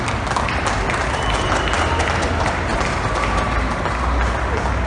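Many people clapping at once from the windows of the surrounding apartment blocks: a steady, scattered patter of claps, with a few short calls of cheering over it.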